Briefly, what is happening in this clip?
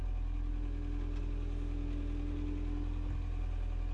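Forklift running steadily.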